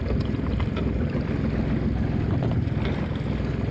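A small boat's motor running steadily at low speed, a constant low hum, with a few faint knocks.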